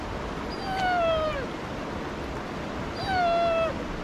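Dog whining: a string of high, drawn-out whines, each under a second long and dropping in pitch at the end, from a dog held on a stay while it strains to go to another dog. A stream rushes steadily behind.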